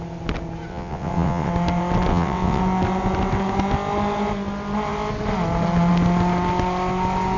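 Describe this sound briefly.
Heard from inside the cockpit: a Mazda MX-5 Cup race car's four-cylinder engine at full throttle, its pitch climbing through each gear and dropping back at several upshifts.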